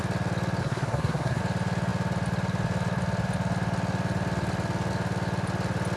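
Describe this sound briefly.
Gravely walk-behind two-wheel tractor's engine running steadily under load while its rear attachment roughs up the lawn soil.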